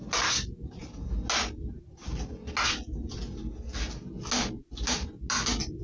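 A series of short, irregular scratchy sounds from hands working food in a pan on the stove, about six louder ones among fainter ones.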